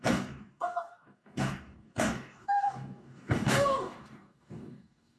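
A white upright home exercise bike rocking and banging against the floor several times, then tipping over with the loudest crash about three and a half seconds in. A girl's brief cries are mixed in.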